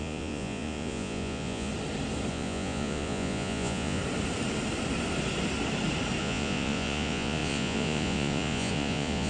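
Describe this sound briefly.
South Western Railway electric multiple unit moving slowly through the station: steady running noise with a faint electric motor whine, growing gradually louder.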